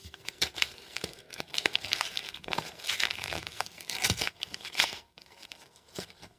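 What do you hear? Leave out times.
A white packet of football trading cards being torn open by hand: irregular tearing and crinkling of the wrapper, coming in uneven spurts.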